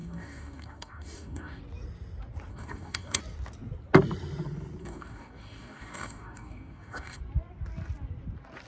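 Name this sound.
voices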